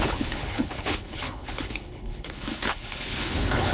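Rummaging through trash in a dumpster: irregular rustles and short knocks of boxes and debris being shifted, over a steady low rumble.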